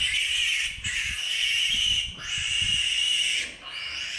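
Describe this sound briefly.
Piglet squealing over and over as it is caught and held, a loud distress protest at being handled.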